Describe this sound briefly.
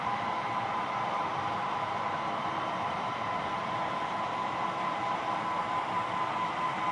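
HO-scale model freight trains rolling along the layout's track.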